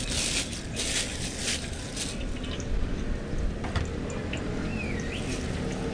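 Oyster fritters deep-frying in a wok of hot oil: a steady bubbling sizzle, hissier for the first couple of seconds, with a few light clicks.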